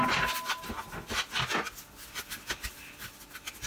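Hands kneading and rolling bread dough on a floured cutting board: a sharp thump right at the start, then soft rubbing and pats, with two light thuds a little after one and a half seconds.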